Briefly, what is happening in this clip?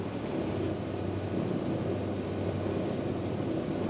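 The Lockheed Super Constellation's four Wright R-3350 radial piston engines running steadily, heard from inside the cabin as an even, loud propeller drone with a deep hum.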